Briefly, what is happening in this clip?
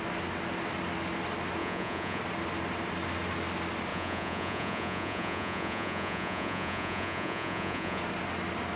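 A motorboat's engine running steadily with a low, even drone, over a steady hiss of rain and water.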